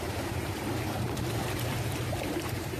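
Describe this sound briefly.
Small waves washing and splashing against shoreline rocks, over a steady low hum.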